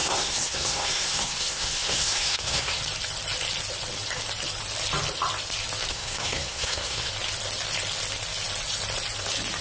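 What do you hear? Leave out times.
Chicken pieces sizzling steadily in hot oil in a steel wok, with a few short clinks and scrapes of a metal spatula against the pan.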